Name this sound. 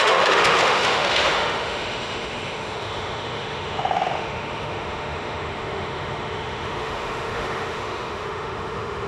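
traffic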